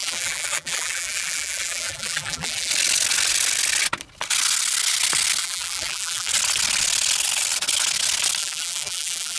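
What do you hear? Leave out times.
Wooden palette-knife handles being hand-sanded with 120-grit sandpaper: a steady scratchy rasp of paper rubbing over wood, breaking off briefly a few times between strokes.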